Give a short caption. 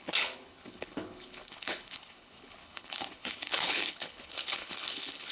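Clear plastic shrink-wrap crinkling and tearing as it is pulled off a cardboard box, with a few sharp clicks and crackles along the way.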